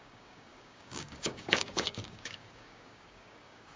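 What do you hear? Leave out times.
Spyderco Paramilitary folding knife slicing through a zucchini and knocking on a wooden cutting board, in three quick runs of short sharp cuts with pauses between.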